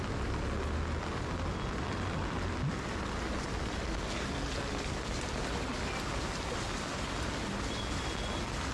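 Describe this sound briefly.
Steady rain falling.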